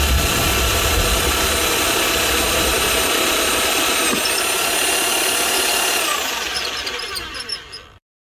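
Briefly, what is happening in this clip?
Parkside PBH 1500 F6 1500 W rotary hammer drilling through a flat steel bar with a 13 mm HSS bit in its keyed chuck adapter.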